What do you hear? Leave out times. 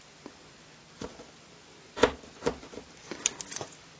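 Craft knife blade shaving the edge of a small piece of Lego plastic: scattered short, sharp clicks and scrapes at irregular intervals.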